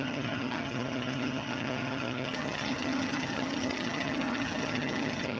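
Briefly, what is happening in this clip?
Corrugated-cardboard production machinery running: a steady hum under a dense mechanical rattle.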